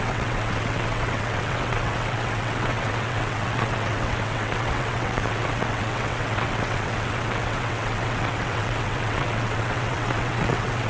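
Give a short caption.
Steady hiss with a low hum underneath: the background noise of an old film soundtrack.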